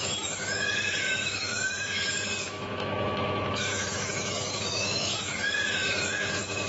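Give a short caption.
Knife blade ground against a spinning sandpaper-faced plywood wheel on a homemade lathe to straighten its edge.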